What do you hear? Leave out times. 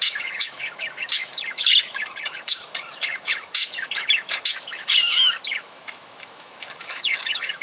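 Budgerigar chatter: a near-continuous run of quick, high chirps and warbles with short breaks.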